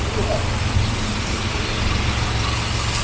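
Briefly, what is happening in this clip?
Road traffic on a rainy city street: a steady low rumble of engines under an even hiss.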